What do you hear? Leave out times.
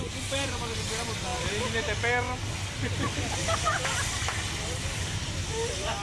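Several people talking and calling out in short, scattered bursts over a steady low rumble and hiss.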